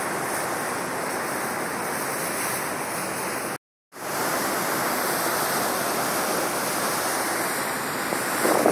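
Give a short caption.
Steady rushing and hissing of a ferry's churning, foaming wake.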